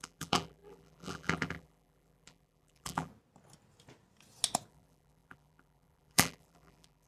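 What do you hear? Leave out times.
Irregular clicks, knocks and short scrapes of a monitor power-supply circuit board and tools being handled and shifted on a hard tabletop.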